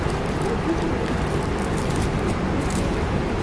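Light rustling and crinkling of artificial flowers, leaves and paper shred being handled in an arrangement, over a steady background hiss.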